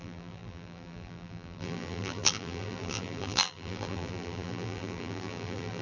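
Glass beer bottles clinking against each other in a metal bucket as a hand moves them: three sharp clinks between about two and a half and three and a half seconds in, over a steady low background noise.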